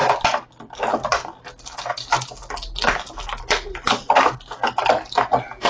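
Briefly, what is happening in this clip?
Plastic toy packaging handled by hand: irregular quick clicks, crackles and rustles as small accessories are worked out of the plastic tray.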